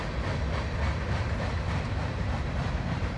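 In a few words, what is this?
freight train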